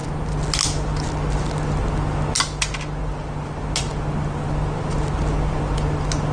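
Flush cutters snipping support structures off a cured UV-resin 3D print: several sharp clicks spaced a second or so apart, over a steady low hum that cuts off just before the end.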